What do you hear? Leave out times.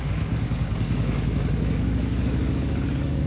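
Motorcycle engine running, heard from the rider's seat together with road and wind noise.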